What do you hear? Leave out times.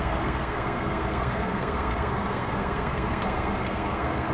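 Fish frying in a lidded frying pan: a steady sizzle with scattered small pops, over a faint steady hum.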